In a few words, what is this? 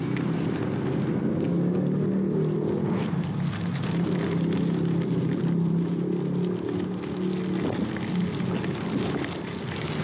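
wind noise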